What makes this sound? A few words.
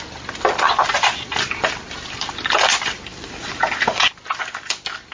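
slime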